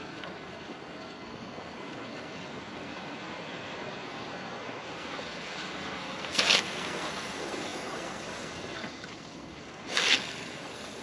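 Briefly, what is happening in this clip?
Small sea waves washing against breakwater rocks, with wind on the microphone.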